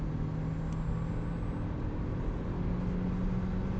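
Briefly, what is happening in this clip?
Audi A3 8V's 1.4 TFSI turbocharged four-cylinder, heard inside the cabin, accelerating hard through the gears of its manual gearbox. The engine note climbs slowly in each gear and drops at three upshifts.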